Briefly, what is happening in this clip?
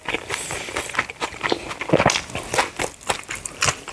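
Close-miked eating sounds: a person chewing and biting a meal of rice and fried pork sausage eaten by hand, with many short clicks and several louder bursts of mouth noise along the way.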